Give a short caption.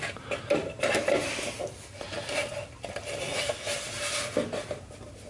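A NAS case cover being slid on over its metal drive cage.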